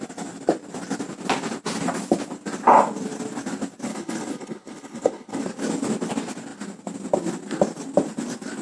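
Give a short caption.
Marker pen writing on a whiteboard: short, irregular squeaks and taps of the felt tip as the letters are formed.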